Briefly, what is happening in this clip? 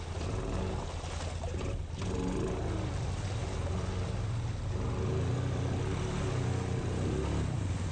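A Honda 520 ATV's single-cylinder engine runs while the quad wades through a muddy creek.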